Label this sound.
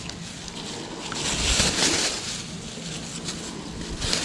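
plastic bag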